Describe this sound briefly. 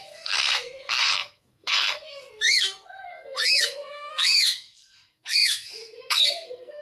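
Indian ringneck parakeet calling.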